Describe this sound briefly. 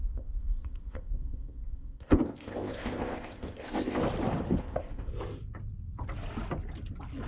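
Paddle strokes in the water beside a small aluminum jon boat.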